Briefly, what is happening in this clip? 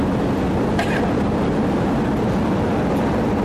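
Jet airliner cabin noise on approach: the steady, loud rush of the engines and airflow, with a low hum underneath.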